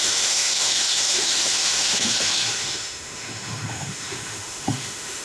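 Ground egusi paste going into hot oil in a pot: a loud sizzle starts suddenly, holds for about three seconds, then settles to a quieter frying sizzle with a few faint knocks of the wooden spoon.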